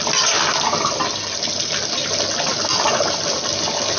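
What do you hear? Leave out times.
Metal spoon clinking and scraping against a steel pot and bowl as chicken gravy is spooned from one to the other. Several sharp clinks come over a steady hiss.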